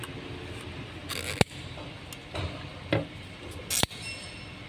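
Hard plastic parts of a car's fuel filter assembly being handled and fitted together: a few sharp clicks and knocks, the loudest about one and a half seconds in and again near four seconds, with softer handling rattles between, over a steady low hum.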